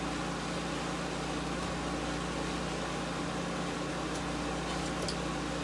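5000 BTU window air conditioner running with a steady hum of its fan and compressor. A few faint rustles near the end as the insulation strip is pushed into the gap above the unit.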